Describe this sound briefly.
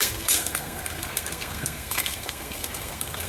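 Metal ladle stirring sliced bamboo shoots in water in a metal pot.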